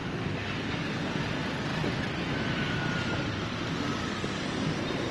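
Steady noise of city street traffic, an even running sound with no single vehicle standing out.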